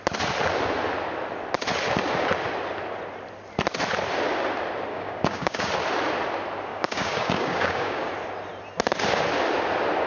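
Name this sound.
fireworks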